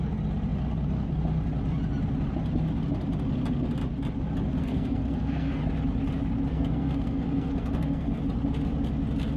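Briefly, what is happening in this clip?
Jagdpanther tank destroyer's engine running steadily as the tank drives on its steel tracks, with track clatter over the engine note.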